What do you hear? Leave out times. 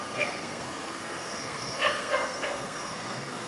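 Insects chirping in a steady, high, repeating pattern.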